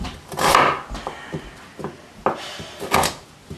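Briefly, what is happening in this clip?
Kitchen knife chopping firm parsley root on a wooden cutting board: an irregular series of sharp knocks as the blade cuts through and hits the board.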